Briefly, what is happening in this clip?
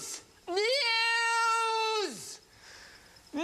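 A man's voice making long drawn-out falsetto wails rather than words.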